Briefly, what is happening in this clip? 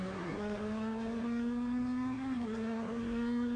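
Mitsubishi Lancer Evolution X's turbocharged 4B11 four-cylinder engine under hard racing use, heard onboard.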